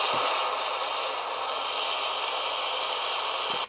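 Quansheng handheld radio with an HF receiver mod giving steady static hiss from its speaker while tuned to 21 MHz (15 m band), cutting off suddenly near the end.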